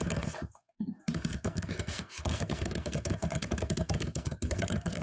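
Fast typing on a computer keyboard: a rapid, uneven run of key clicks, with a short pause about half a second in.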